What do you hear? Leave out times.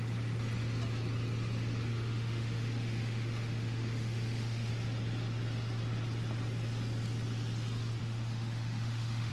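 Vegetables sizzling steadily in a hot wok while being stir-fried, over a constant low hum.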